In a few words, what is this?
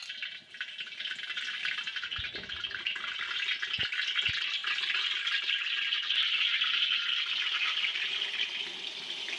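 frying food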